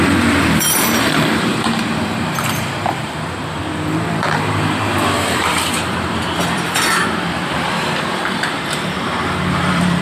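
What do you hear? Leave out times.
Scattered sharp metal clicks and clinks of tools and loose parts being handled while scooter parts are unbolted.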